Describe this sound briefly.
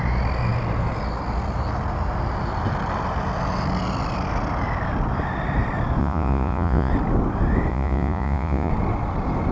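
A small battery-powered RC car (2S LiPo) driving about on concrete, heard under a steady low rumble like wind on the microphone, with birds chirping on and off and an occasional knock.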